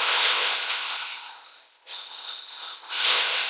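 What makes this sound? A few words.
dry pods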